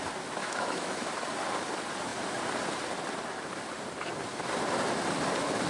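Steady rushing hiss of skiing: skis sliding over snow and wind across the camera microphone, growing a little louder about four and a half seconds in.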